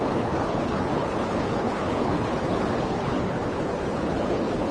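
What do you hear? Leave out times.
The flood-swollen New River rushing past: a steady, unbroken wash of high water.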